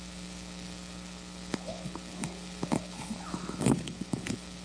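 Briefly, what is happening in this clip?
Steady electrical mains hum.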